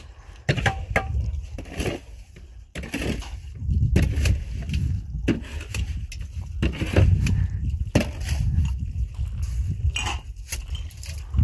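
Irregular knocks and clattering, some in quick runs, over a low rumble.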